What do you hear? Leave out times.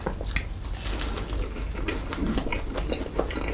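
Close-miked biting and chewing of a cream-filled blueberry-jam waffle.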